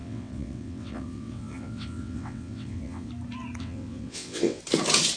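A puppy chewing a treat, with small faint crunches and clicks over a steady low hum. About four seconds in this cuts to several louder, rough noises from two small dogs playing, the loudest near the end.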